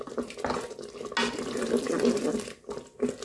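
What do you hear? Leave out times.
A spoon stirring thick tomato sauce with tripe in the inner pot of a Moulinex Cookeo, the sauce cooking down on high heat.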